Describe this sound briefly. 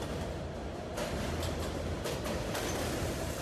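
New York City Subway train pulling into an elevated station.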